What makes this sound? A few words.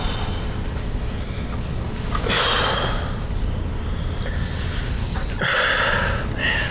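breathing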